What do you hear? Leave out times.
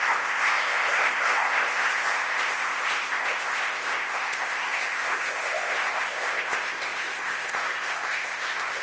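Audience applauding.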